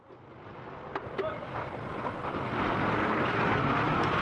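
Street-food stall ambience fading in from silence: a steady noisy hiss with a low rumble underneath, and two sharp clicks a little after a second in.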